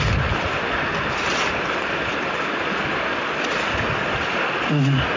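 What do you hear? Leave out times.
Shallow mountain river rushing steadily over stones.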